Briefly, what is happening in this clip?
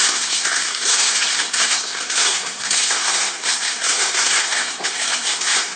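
Scattered taps and clicks of a cardboard box being handled.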